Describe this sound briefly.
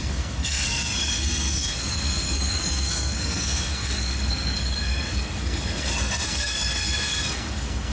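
Freight train cars rolling past, their wheels squealing in high, ringing tones that come and go in long spells over a steady low rumble.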